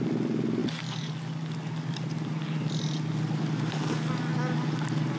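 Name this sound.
hum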